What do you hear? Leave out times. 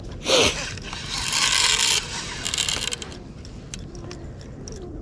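Fishing reel working against a strong hooked fish: short spells of buzzing drag as line is pulled off.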